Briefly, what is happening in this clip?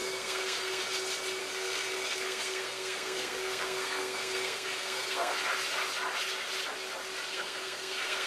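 Hose-fed pet grooming blow dryer running steadily, blowing air onto a dog's coat: a constant rush of air with a steady whine.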